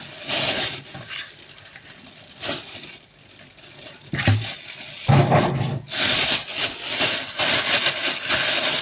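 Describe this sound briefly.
Clear plastic freezer bag crinkling and rustling in irregular bursts as handfuls of julienned bell pepper strips are scooped from a plastic bowl and packed into it.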